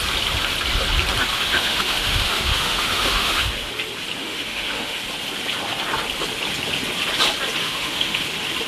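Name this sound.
dog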